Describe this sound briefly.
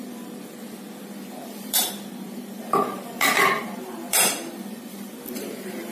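A steel spoon scooping cooked rice into a clay pot, with about nine sharp knocks and scrapes of the spoon against the pot. Several knocks ring briefly and metallically.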